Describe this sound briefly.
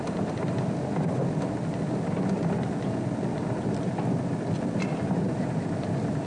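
A safari vehicle's engine idles.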